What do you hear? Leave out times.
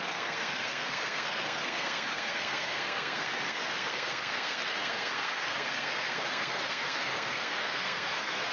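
Hail and heavy rain pelting down onto grass and garden furniture in a hailstorm: a loud, steady, dense hiss of countless small hits.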